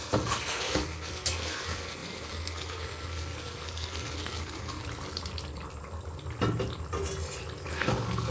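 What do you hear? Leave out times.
A steel spatula stirring and turning chicken curry in a metal pan, with repeated scrapes and knocks against the pan. The thick gravy sizzles and bubbles underneath.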